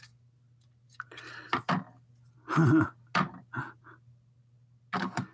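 LEGO plastic bricks clicking and knocking as they are handled and pressed onto a plate, a scattered series of short clicks with a heavier thump about three seconds in. A faint steady low hum sits underneath.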